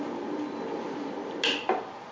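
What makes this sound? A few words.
drill press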